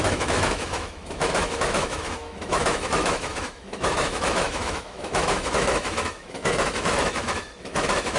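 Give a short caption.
Amtrak passenger train's wheels pounding across a double diamond rail crossing.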